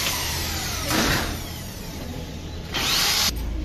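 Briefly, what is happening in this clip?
Handheld power drill running under load, drilling overhead into a door frame.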